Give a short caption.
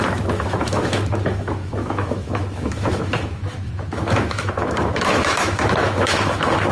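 Puppies crawling into and wrestling over a large empty bag, the bag rustling and crinkling in rapid crackles.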